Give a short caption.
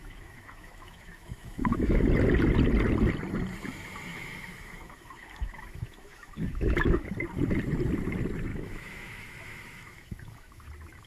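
Scuba regulator exhaust.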